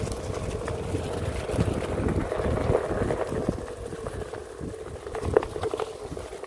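Onewheel electric boards riding a leaf-covered dirt trail: a steady motor hum, with the tyre rumbling over the ground and wind on the microphone. Scattered knocks come from bumps in the trail, the loudest about five and a half seconds in.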